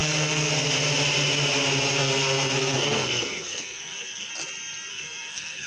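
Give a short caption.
Electric lift rotors of a fixed-wing VTOL delivery drone running with a loud steady hum.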